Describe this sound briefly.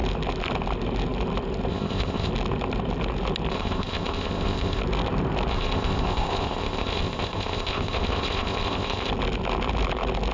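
Steady road rumble from a bicycle rolling over worn, patched tarmac, picked up by a camera mounted on the bike, with frequent small rattles and knocks from the bike and mount.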